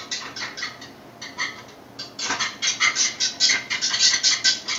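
Wire whisk scraping against a small pan as a cheese and milk sauce is whisked. The strokes are faint at first, then louder and quicker from about halfway, about four a second.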